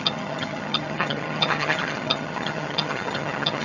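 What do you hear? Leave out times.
Semi truck's diesel engine and road noise heard inside the cab with a steady hum.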